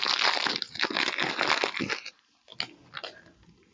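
Steel spoon stirring and scraping through coarsely ground spice blend in a bowl: a dense, gritty scratching that stops abruptly a little over two seconds in. A few faint clicks follow.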